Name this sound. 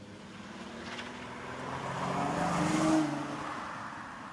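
car engine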